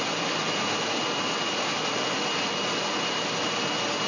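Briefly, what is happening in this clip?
Electric hand dryer blowing steadily with a hand held in it, a thin high whine over the rush of air.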